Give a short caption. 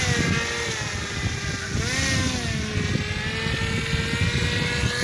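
Small propeller motor of a radio-controlled paramotor running, its pitch wavering up and down as the throttle changes while the wing flies.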